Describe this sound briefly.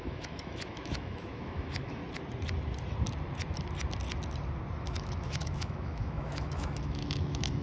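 Barber's scissors snipping hair in a scissors-over-comb cut: a rapid, irregular run of many short crisp snips. Underneath is a steady low rumble.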